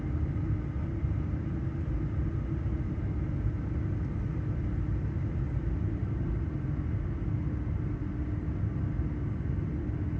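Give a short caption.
Boeing 757-200 jet engines heard from inside the cabin, running at low thrust with a steady hum as the airliner lines up on the runway.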